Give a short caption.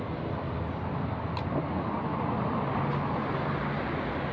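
Street traffic.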